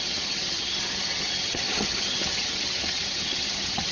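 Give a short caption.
Footsteps and the light crackle of twigs and leaves on a forest floor.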